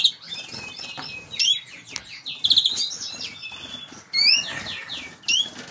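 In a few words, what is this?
finches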